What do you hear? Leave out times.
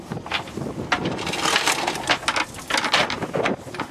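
Yacht's anchor chain running out over the bow, clattering unevenly as the anchor is let go.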